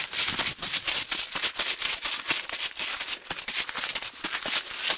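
Footsteps of several people walking across gravel and grass: a dense, irregular run of crunches and clicks.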